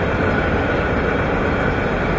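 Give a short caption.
Steady mechanical drone of a MAN bucket-wheel excavator running, with a faint steady whine over it.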